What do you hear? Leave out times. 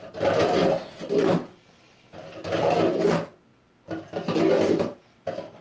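Red plastic party cups clattering as a pyramid of them is taken apart and the cups are set down one after another on a wooden floor.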